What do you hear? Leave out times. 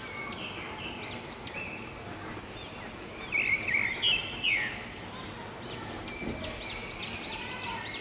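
Birds chirping in several bursts of quick, arching high notes, over a faint steady sizzle of chicken pieces frying in hot oil.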